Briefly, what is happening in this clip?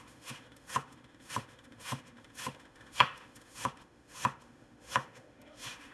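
Cleaver chopping fresh ginger into thin strips on a plastic cutting board.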